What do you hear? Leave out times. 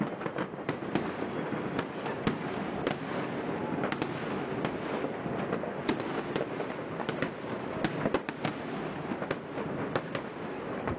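Many fireworks going off at once, near and far: a continuous rumbling din of bursts with frequent sharp cracks and bangs on top.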